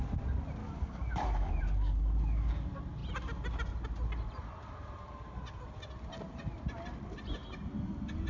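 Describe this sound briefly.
A free-ranging flock of chickens and roosters clucking and calling at intervals, with two sharp knocks and stretches of low rumble.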